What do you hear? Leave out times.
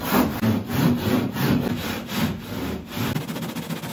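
Handsaw cutting through gypsum board (drywall) at an angle to make a mitred edge.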